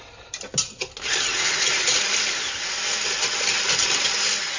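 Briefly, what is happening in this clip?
Electric hand blender with a whisk attachment running in a plastic beaker, whisking an egg with sugar.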